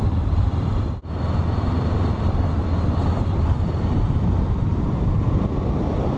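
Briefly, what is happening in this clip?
Honda CBR500R's 500 cc parallel-twin engine running while riding, a steady low drone mixed with wind noise on the helmet-mounted microphone.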